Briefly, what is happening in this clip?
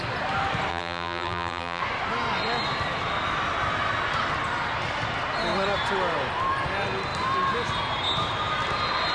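Busy indoor volleyball tournament hall: a steady din of many voices, with balls being struck and bouncing and sneakers squeaking on the courts.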